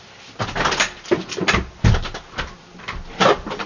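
A string of short, irregular knocks and rustles, like small objects being handled and set down on a desk, with the loudest knock about two seconds in.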